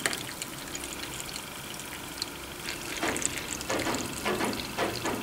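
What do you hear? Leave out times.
Milky masala chai poured from a ceramic teapot into a porcelain teacup, faint.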